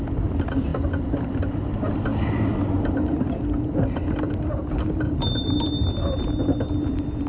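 Wind rumbling on a handlebar-mounted phone's microphone as a bicycle rides along a paved street, with tyre and road noise, a steady low hum, and frequent small rattles and knocks as the bike goes over the surface.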